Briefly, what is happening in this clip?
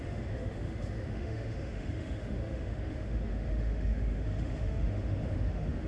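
Autorack freight cars rolling past on the rails: a steady low rumble of wheels on track.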